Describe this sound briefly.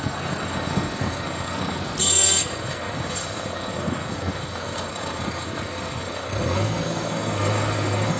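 Diesel tipper lorry's engine running as it manoeuvres.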